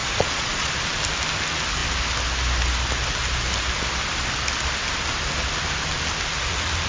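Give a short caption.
Steady summer rain falling on meadow grasses and wildflowers, an even hiss with a few sharper single drop ticks now and then.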